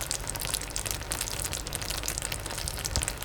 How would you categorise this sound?
Sound effects > Objects / House appliances